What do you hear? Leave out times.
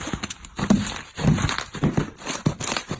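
Slime being pressed, spread and kneaded by hand: sticky crackling and popping in several bursts.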